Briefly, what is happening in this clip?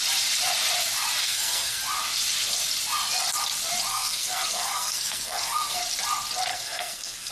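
Banana and sweet potato fritter batter sizzling as it fries in hot oil in a small pan.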